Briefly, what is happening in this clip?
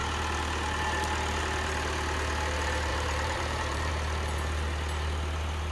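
Massey Ferguson tractor engine running steadily at idle.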